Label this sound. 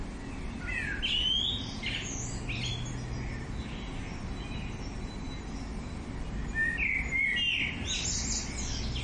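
bird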